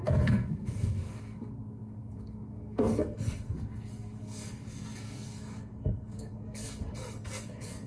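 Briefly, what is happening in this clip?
Kitchen utensils being handled at a sink.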